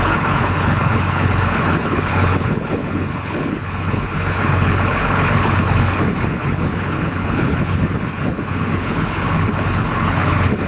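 Sport-fishing boat's engine running steadily under way, a low hum under an even rush of noise.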